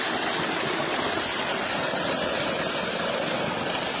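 Steady rush of water from fountain jets and a fast, shallow flow running over a pebble bed.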